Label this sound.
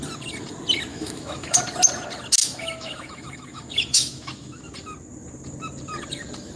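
lovebird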